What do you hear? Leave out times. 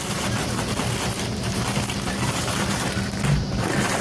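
Zip-top plastic bag crinkling and rustling as bream fillets are shaken and worked by hand in a dry breading mix, with irregular crackles and a few light knocks. A steady low hum runs underneath.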